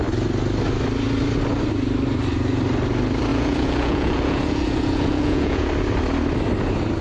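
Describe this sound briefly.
Enduro motorcycle engine running steadily under way.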